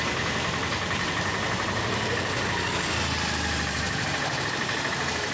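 Motorbike engine running as it passes close by, swelling to its loudest about two and a half seconds in, over steady street traffic.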